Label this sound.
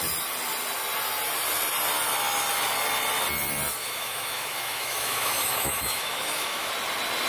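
table saw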